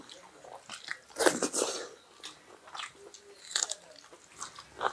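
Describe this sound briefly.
Two people eating rice, greens and red chillies by hand: chewing and crunching in irregular bites.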